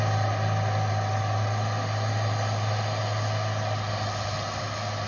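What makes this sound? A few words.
tractor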